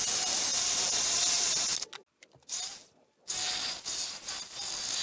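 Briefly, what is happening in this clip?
Power tool cutting into wood in three stretches, broken by sudden silences where the footage is cut. The last stretch is a corded Ryobi jigsaw sawing out the birdhouse's entrance hole, with a faint steady whine over the cutting noise.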